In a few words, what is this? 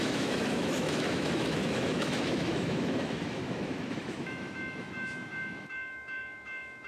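freight train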